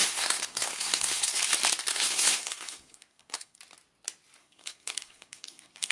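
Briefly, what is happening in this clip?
Thin clear plastic bags of diamond-painting drills crinkling as they are handled and turned over, in several long stretches broken by short pauses.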